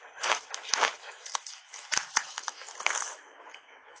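Big bites of block ice coated in matcha powder being crunched and chewed: an irregular run of sharp, crisp crunches, several a second, with the loudest cracks near the start and about a second in.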